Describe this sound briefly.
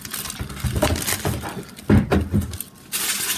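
Packaging crinkling and rustling in bursts as a mail-order comic book mystery box is unpacked by hand.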